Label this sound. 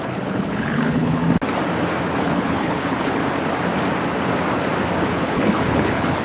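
wind and water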